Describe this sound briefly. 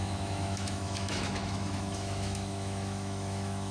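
Steady low machinery hum inside a factory building, one pitch with its overtones and no change in speed. Two sharp cracks cut across it.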